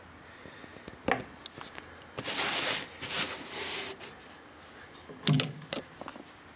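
Handling at a sewing machine: a knock and a click, then cloth rustling for a second or two as it is slid under the presser foot, then a few sharp clacks. The machine is not yet running.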